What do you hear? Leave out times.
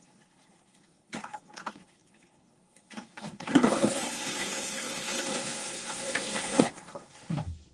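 Scattered light clicks and knocks of hand work at a kitchen counter over a faint steady hum.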